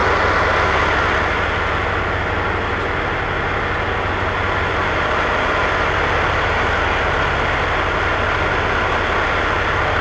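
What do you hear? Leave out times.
Tugboat's diesel engine running steadily at low speed, a heavy drone heard from on board.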